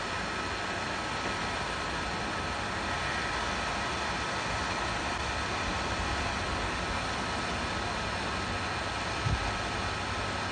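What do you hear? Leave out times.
Hot air rework station blowing steadily at a board-mounted power IC to reflow or remove it.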